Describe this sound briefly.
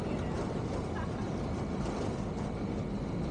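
Steady low rumble of a passenger ferry under way, its engines and churning wake heard from the open stern deck.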